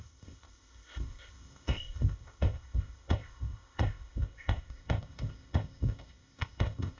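Honda Ridgeline in-bed trunk lid knocking and thunking in its frame, about three times a second, as it is pushed down by hand to free its jammed latch. The knocks grow louder and come faster near the end.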